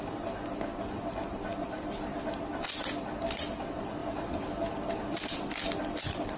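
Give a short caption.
Plastic 3×3 Rubik's cube being turned by hand: sharp clicks of its layers snapping round, coming in quick irregular clusters of two or three with pauses between. A faint steady hum runs underneath.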